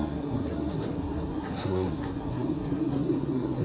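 Steady hum inside an electric multiple-unit train carriage, with a faint steady tone running through it. A sharp click comes near the end as a hand takes hold of the connecting door's handle.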